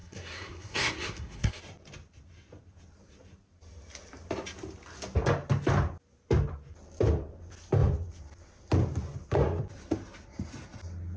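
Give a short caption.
Plastic dry-food storage containers being handled and set down on a cupboard shelf.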